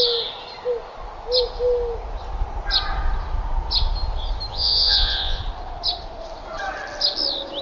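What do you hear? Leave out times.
Forest ambience of birds chirping repeatedly in short high calls, with runs of short low notes from another bird, over a low rumble of light breeze.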